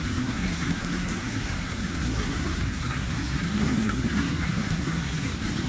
waterflow at the old watermill and a plane above
Lithuania, 6 October 2014, 12:30